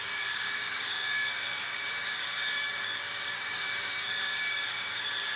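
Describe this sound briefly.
Handheld rotary tool with a small grinding stone, running steadily at high speed and grinding a small steel part. It makes a continuous high-pitched whine with a grinding hiss.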